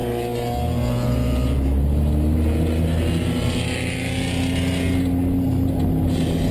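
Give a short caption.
Race car engine running steadily at a fairly constant pitch, heard from inside the stripped cabin.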